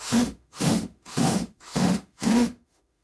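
Cordless drill driving a screw into the cabinet frame: a short rising whine as the motor spins up, then five short bursts about half a second apart as the trigger is pulsed to run the screw in tight.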